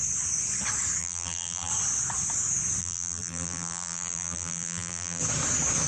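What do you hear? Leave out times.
Steady high-pitched insect chorus, a continuous buzz that wavers slightly.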